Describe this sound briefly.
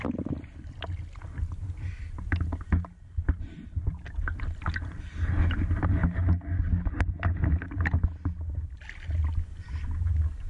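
Sea water sloshing and splashing as a spear and an underwater-capable camera move through shallow water and out of it. Irregular knocks and handling noise sit over a steady low rumble.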